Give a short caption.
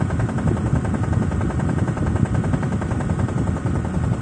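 Modified Miele toy washing machine running: its small electric motor hums steadily under a continuous fast, irregular rattle from the drive and drum.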